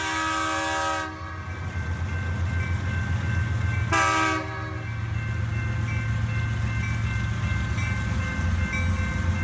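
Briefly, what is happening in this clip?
A diesel freight locomotive's multi-note air horn blows the grade-crossing signal: two long blasts, a short one.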